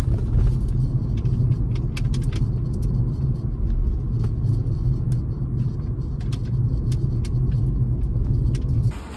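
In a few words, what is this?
car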